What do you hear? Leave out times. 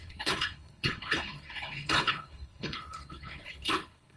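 Metal wire skimmer clinking against the kadhai as deep-frying kofta balls are turned, about ten light, irregular taps over a faint sizzle of hot oil.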